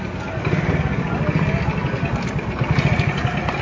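A vehicle engine idling close by, a low rapid throbbing that grows a little louder about half a second in, with faint voices in the background.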